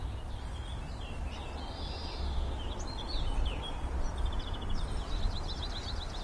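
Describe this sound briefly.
Outdoor ambience: a low, steady background rumble with small birds chirping now and then.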